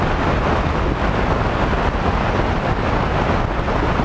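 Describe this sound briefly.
Steady wind buffeting on a vehicle-mounted GoPro's microphone while driving, a constant low rumble of wind and road noise.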